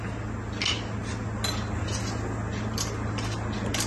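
Whole spices dropped by hand into a small stainless-steel cup, giving a few faint, light clicks against the metal, the clearest about a second in.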